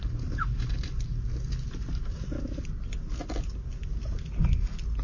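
Mother cat purring, a steady low rumble, while her newborn kittens nurse, with small clicks and a short high squeak from the kittens. A soft bump comes near the end.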